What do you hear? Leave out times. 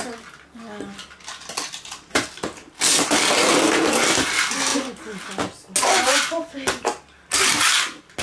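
Plastic Beyblade spinning tops launched with ripcord launchers, spinning and clashing against each other inside a plastic tub lid, with repeated rattling clatter and sharp clicks that come in several long runs.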